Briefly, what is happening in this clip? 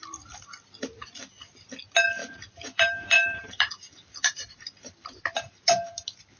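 Close-miked chewing and slurping of soupy instant noodles.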